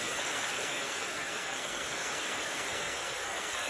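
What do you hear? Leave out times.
Heavy rain pouring onto trees, leaves and grass.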